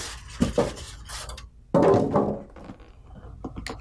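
Styrofoam packing end caps rubbing and squeaking against a plastic printer casing as they are pulled off, with the loudest squeak about one and a half seconds in and a few light taps near the end.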